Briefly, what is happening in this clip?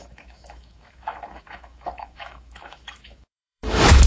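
Wooden chopsticks mixing jjajangmyeon noodles through thick black bean sauce, a soft wet squishing.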